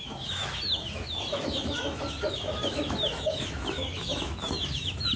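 Chickens clucking, with a fast run of short, high chirps several times a second, and two sharp clicks about three and a half and just under five seconds in.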